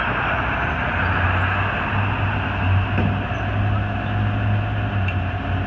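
Fire truck's diesel engine running in the station bay, a low steady hum over a constant wash of noise. A tone glides up and then holds near the end.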